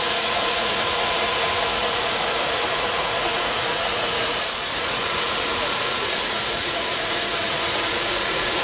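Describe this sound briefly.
Lego Technic electric motors and plastic gears whirring steadily as they drive the model cars' moving rigs.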